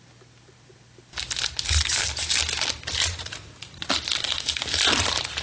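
Foil wrapper of a Magic: The Gathering booster pack crinkling and tearing as it is pulled open by hand, starting about a second in after near silence.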